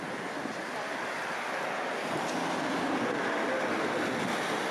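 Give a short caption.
Street traffic passing through a city junction: tyre and engine noise of cars and a box truck rising and falling as they go by.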